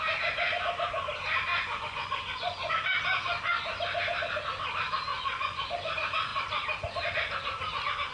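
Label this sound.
animal calls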